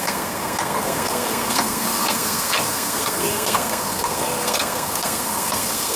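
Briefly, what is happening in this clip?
Griddle toast sizzling, with frequent sharp taps and clicks of cooking utensils scattered unevenly throughout.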